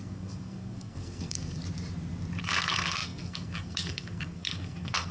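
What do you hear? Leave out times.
Plastic toy car pushed by hand over rough concrete, its wheels grinding and rattling in two spells.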